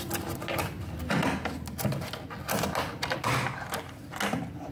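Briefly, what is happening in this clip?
Hard plastic tool case being handled on a tiled floor: irregular clicks and knocks as it is laid flat, its latches are snapped open and the lid is lifted.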